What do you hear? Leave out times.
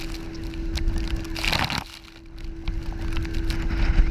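Water spray and wind hitting the camera's microphone on an inflatable banana boat being towed at speed, a rough rushing noise full of crackling splashes, over a steady low hum.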